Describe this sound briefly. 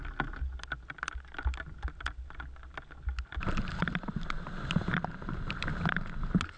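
Canoeing in the rain.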